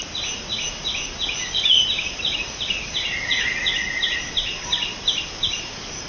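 Forest ambience with a small animal's call: a short high note repeated about three times a second, stopping about five and a half seconds in, and a brief buzzy trill around three and a half seconds in, over a faint steady high whine.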